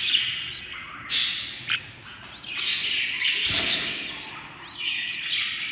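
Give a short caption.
Several hungry budgerigar nestlings calling in the nest box: their begging calls are chirps and squawks that come one after another, often overlapping, and never stop for long.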